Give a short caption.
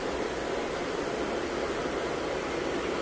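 Steady rush of flowing water from a stream or small waterfall, an even hiss with no breaks.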